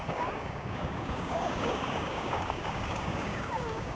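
Wind buffeting the camera microphone, a gusty rumble, over the wash of small waves breaking on the beach.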